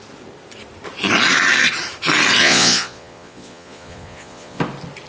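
A child sniffing at the food on his plate like an animal: two long, loud sniffs, each close to a second, the first about a second in and the second just after.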